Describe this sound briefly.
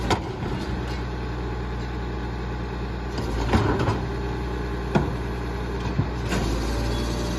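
Diesel engine of a Labrie Expert split-body side-loader garbage truck idling steadily.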